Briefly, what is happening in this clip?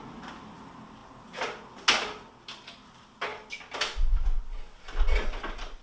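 A stepladder being folded and moved: scattered knocks and clanks of its frame.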